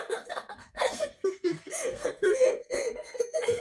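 A young boy laughing, a long run of short peals.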